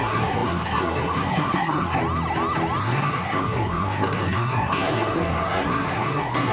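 Police car siren in a fast yelp, rising and falling about three to four times a second without a break, over lower steady tones.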